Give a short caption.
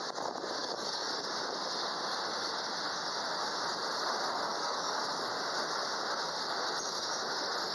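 Container freight wagons rolling past at close range: steady wheel-on-rail rolling noise with a strong high-pitched screech of steel wheels on the rails.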